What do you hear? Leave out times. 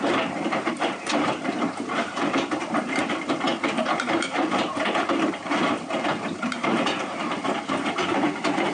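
Hotpoint NSWM 843C front-loading washing machine washing a full load: the drum turns the wet clothes, which slosh and drop inside it with a steady, irregular patter.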